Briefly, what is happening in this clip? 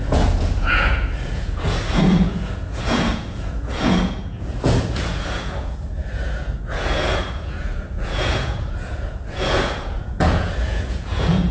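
A man breathing hard while doing burpees.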